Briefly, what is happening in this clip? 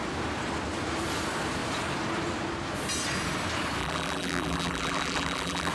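Freight train of ethanol tank cars rolling past, a steady noise of steel wheels on rail with clicks at the rail joints.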